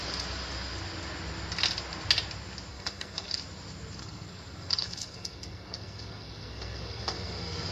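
A projector lens being fitted by hand into a Honda Vario 150's plastic headlight housing: a handful of light clicks and taps, mostly in the first half, over a low steady hum.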